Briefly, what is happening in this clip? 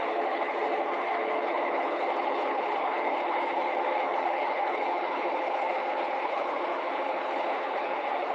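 Sound-equipped gauge 0 model of a V60 diesel shunting locomotive running: the decoder plays a diesel engine sound with a steady pulsing throb, over the rolling of its wheels on the track.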